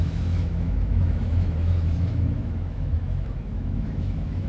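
Steady low rumble of an engine running, even and unchanging.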